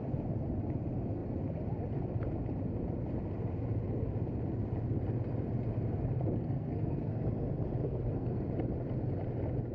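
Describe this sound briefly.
Motorcycle engine running steadily at cruising speed, heard from on the bike itself as it is ridden along a rough lane.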